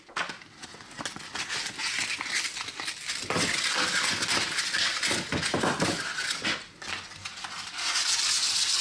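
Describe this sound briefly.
Hand wet-sanding with 3M P800 wet-and-dry abrasive paper on a painted metal sign.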